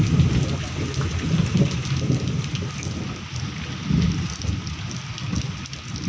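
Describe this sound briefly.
Steady rain falling.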